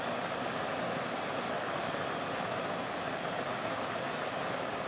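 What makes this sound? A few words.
gas burner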